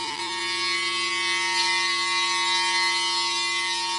An Guitar From Grassy Swamp
hi
Antarctica, Guitar